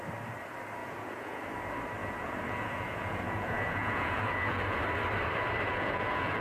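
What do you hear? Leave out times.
Boeing 787 Dreamliner turbofan engines at takeoff power as the jet lifts off and climbs away.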